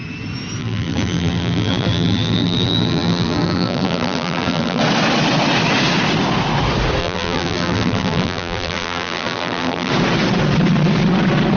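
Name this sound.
jet engine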